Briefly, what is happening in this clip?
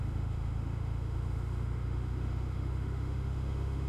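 Norton Commando's parallel-twin engine running at a steady pitch while under way, with no revving or gear changes, over a constant rush of noise.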